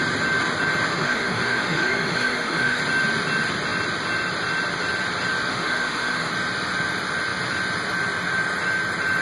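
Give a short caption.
Freight train of container and gondola cars rolling past at close range.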